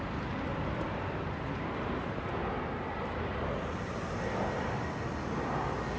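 Aircraft passing overhead: a steady rumble, with a higher hiss joining about halfway through.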